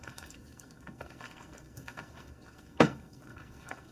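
Hands squishing and kneading seasoned raw oxtail pieces in a bowl: soft, irregular wet squelches and smacks, with one sharp knock about three seconds in.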